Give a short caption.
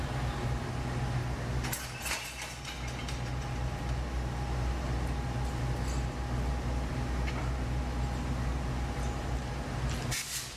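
Amtrak P42DC diesel locomotive idling with a steady low rumble.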